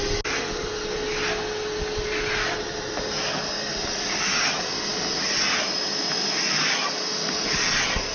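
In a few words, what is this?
vacuum cleaner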